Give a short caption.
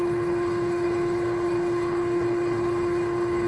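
Brushless electric motor (Turnigy Aerodrive SK3 35/36 1400kv) and three-blade 9x6 propeller of a SkyWalker model plane at steady cruise throttle, picked up by the camera on board: one constant droning hum with rushing air beneath it.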